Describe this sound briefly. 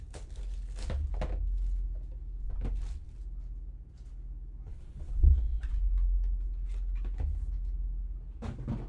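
Cellophane shrink wrap crinkling and tearing as it is pulled off a trading-card hobby box, with several dull bumps of the cardboard box being handled.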